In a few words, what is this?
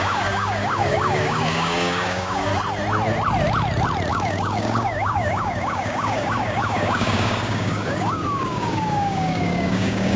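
siren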